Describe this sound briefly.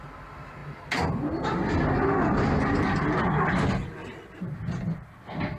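Passenger doors of a Konstal 803N tram closing.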